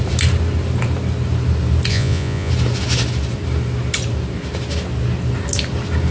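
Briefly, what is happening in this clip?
Cassava flour being shaken out of a plastic shaker container onto a plate of food: a soft sprinkling rustle with scattered light clicks and taps from the container, over a steady low hum.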